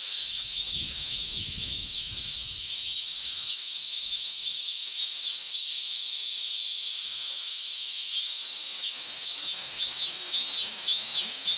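Chorus of male cicadas calling, a loud, steady high-pitched hiss from the trees. Near the end a pulsing call, about three beats a second, rises over it.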